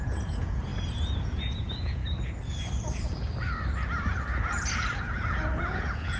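Birds calling outdoors: scattered high chirps and short calls, busier about two-thirds of the way through, over a steady low rumble.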